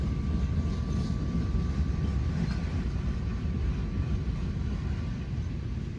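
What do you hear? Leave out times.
Freight train cars rolling past: a steady low rumble of steel wheels on the rails.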